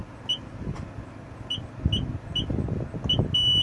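Car wash pay-station keypad beeping as a five-digit code is keyed in: five short, high beeps spread unevenly over about three seconds, then one longer beep near the end.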